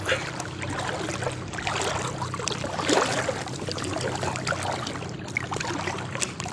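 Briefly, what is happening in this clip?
Water trickling and lapping.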